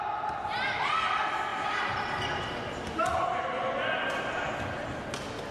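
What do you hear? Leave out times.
Basketball being dribbled on a hardwood gym floor during a youth game, with repeated sharp bounces and sneakers squeaking as players run and cut.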